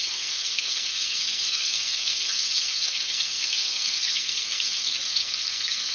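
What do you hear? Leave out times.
Yellowfin tuna steak frying in hot oil in a wok: a steady sizzle dotted with small crackles.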